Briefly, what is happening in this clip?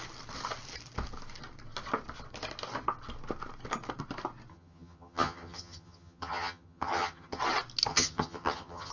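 Clear plastic shrink wrap being torn and peeled off sealed trading-card boxes, crinkling irregularly with sharp snaps now and then.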